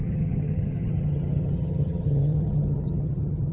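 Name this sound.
engine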